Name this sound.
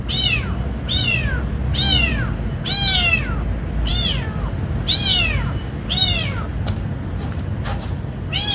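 kitten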